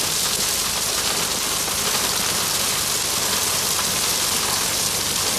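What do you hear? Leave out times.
Caterpillar 3406B inline-six diesel of a 1988 Ford LTL 9000 tandem dump truck running steadily as the truck backs slowly with its body raised, while inch-and-a-half crushed stone spills out of the open tailgate in a continuous rush onto the road.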